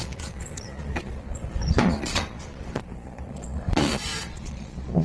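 Gusting wind rumbling on a phone microphone, with several sharp knocks and bumps of handling as it is carried about a plastic playground frame.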